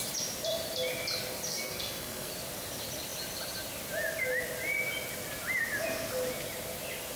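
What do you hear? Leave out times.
Wild birds singing.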